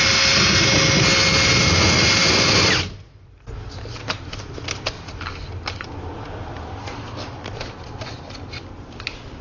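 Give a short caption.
Cordless drill spinning a paddle mixer in a gallon can of paint at low speed.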